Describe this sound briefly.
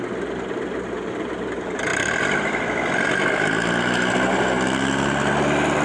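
Massey Ferguson 185 tractor's four-cylinder diesel engine running under load as it ploughs through a flooded paddy, with mud and water churning around the wheels.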